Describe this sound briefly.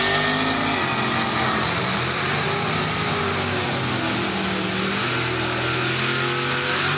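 Two drag cars, a Valiant with a 360 cid Mopar V8 and a Corvette, launching side by side and accelerating hard down the strip at full throttle. The engine pitch climbs and drops back at each gear change.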